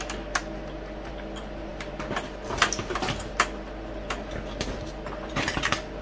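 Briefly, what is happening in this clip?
Screwdriver unscrewing the screws of an Amiga 500 Plus's sheet-metal shield: irregular light clicks and ticks of the tip, the screws and handling against the metal, in small clusters.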